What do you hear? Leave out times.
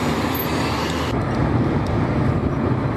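Steady outdoor street noise of road traffic, a dense rushing din.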